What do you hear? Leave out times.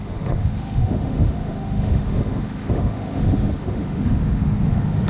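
Wind buffeting the microphone: a loud, uneven low rumble.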